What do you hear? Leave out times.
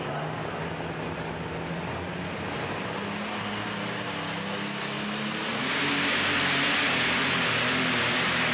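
Alcohol light super stock pulling tractor's methanol engine revving at the line.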